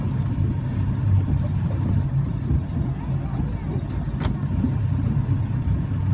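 Tow boat's engine idling with a steady low hum, heard from on board while the boat waits with the rope out to the skier in the water.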